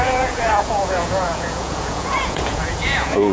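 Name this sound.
voices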